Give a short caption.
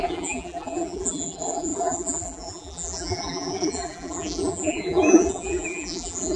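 Mixed birdsong: several wild birds chirping and trilling in short, overlapping phrases, over a lower, uneven pulsing sound.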